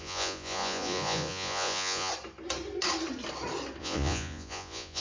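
Metal spoon stirring and scraping thick pasta and white sauce in an aluminium kadhai, with a few sharp clicks and one loud dull thump about three and a half seconds in.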